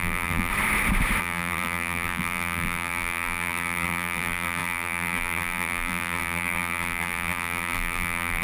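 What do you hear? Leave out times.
Mountain bike rolling fast down a gravel track: steady wind rush on the microphone and tyre rumble.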